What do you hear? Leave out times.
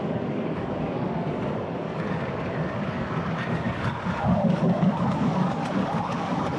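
Ride-on Thomas the Tank Engine train rolling over the camera on steel track.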